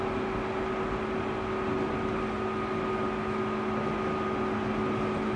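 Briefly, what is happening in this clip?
205-series electric train running at a steady speed, heard inside the motor car: the external-fan MT61 traction motors give an even hum with several steady whining tones over rumbling wheel-on-rail noise. A few short knocks come from the running gear.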